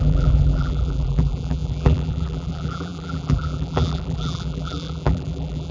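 Turkey yelping: several short series of raspy yelps, over a low rumble on the microphone and a few sharp clicks.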